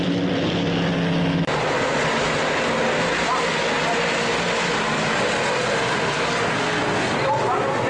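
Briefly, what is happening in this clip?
Dirt modified race cars' V8 engines running at speed around the oval, a loud steady mass of engine noise.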